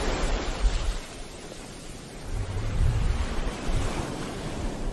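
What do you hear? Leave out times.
Ocean surf: waves breaking and washing in.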